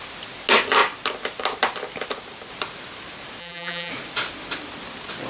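Small plastic gel-polish bottle and its brush cap handled on a glass work plate: two sharp clicks about half a second in, then a run of lighter ticks and taps as the bottle is set down and opened, with a few more small clicks near the end.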